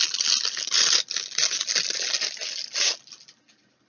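Clear plastic wrapping crinkled and pulled apart by hand close to the microphone as an item is unwrapped, a loud dense crackling that stops about three seconds in.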